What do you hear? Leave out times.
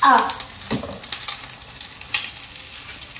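An egg frying in a non-stick pan with a steady, faint sizzle, while a slotted metal spatula clicks and scrapes against the pan a few times.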